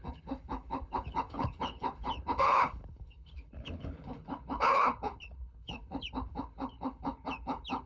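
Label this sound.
chick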